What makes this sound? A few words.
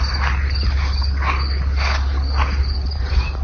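cricket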